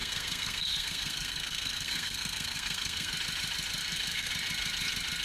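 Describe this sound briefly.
Engine of a sugarcane crusher running steadily with a rapid, even beat.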